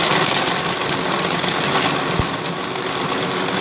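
Electric countertop blender running, churning mango pieces, milk and ice cubes into a shake: a steady motor whir.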